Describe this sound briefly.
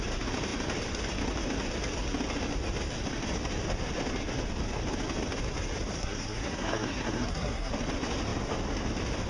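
Empty sand cars of a freight train rolling past: a steady rumble of steel wheels on rail.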